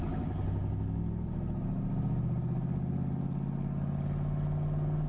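Ford 460 big-block V8 with straight-piped dual exhaust and no mufflers or cats, heard from inside the cab while driving. It pulls steadily with the pitch rising for a few seconds, then the note drops away near the end.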